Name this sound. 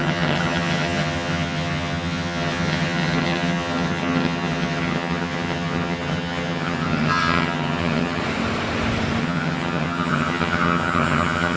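electric train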